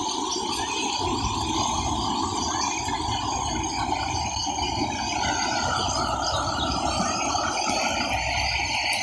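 Steady rushing of muddy floodwater with a low rumble underneath, and a high, pulsing chorus of frogs and insects over it.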